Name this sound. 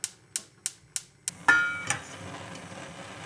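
gas stove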